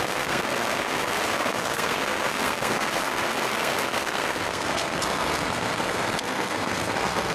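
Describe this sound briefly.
Steady rain falling on a tiled balcony and its surroundings: a dense, even hiss with many sharp ticks from drops landing close by.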